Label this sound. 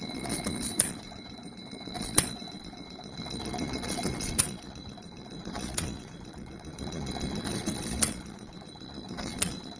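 model engine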